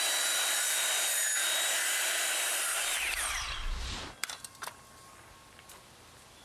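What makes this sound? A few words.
circular saw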